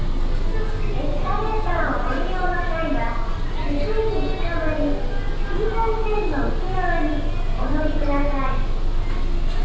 yokohama, colette mare, sale
Inside the shopping mall called colette mare. The sounds of different japanese female voices offering products and people who are shopping.
international city scapes - topographic field recordings and social ambiences
Japan